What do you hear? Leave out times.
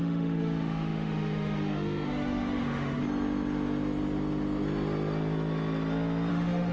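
A NASCAR Cup Series race car's V8, recorded from inside the car at racing speed.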